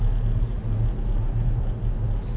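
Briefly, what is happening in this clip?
Steady low rumble of wind buffeting the microphone of a bike-mounted GoPro HERO 12, with road and tyre noise, while riding along.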